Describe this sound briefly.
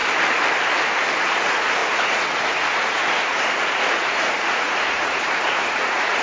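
Audience applauding at the close of a performance: dense, steady clapping that starts abruptly, holds level.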